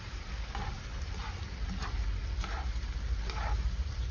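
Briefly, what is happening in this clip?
Chicken tocino sizzling in a frying pan while it is stirred with metal tongs.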